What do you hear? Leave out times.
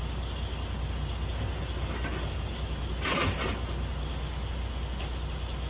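Semi-truck engine idling with a steady low hum.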